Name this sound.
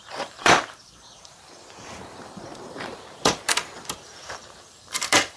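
knife chopping wood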